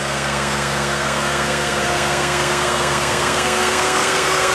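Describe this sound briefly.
Farm tractors' diesel engines running steadily under load while driving through mud, in a run of separate clips.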